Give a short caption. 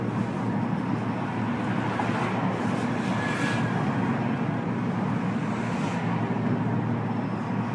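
Steady rumble of road traffic.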